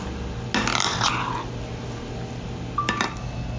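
A few faint clicks and taps of a metal spoon against a glass bowl, the clearest about half a second in, with soft scraping as dough balls are turned in thick batter.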